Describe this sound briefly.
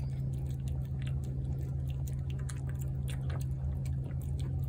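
A cat eating wet cat food from a plate: faint, irregular wet chewing and smacking clicks, with a couple of sharper clicks standing out. A steady low hum sits underneath.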